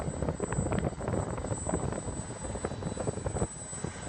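Small turbine engine of a radio-control model jet idling as the model taxis, a thin steady high whine, with gusty wind rumbling on the microphone that eases about three and a half seconds in.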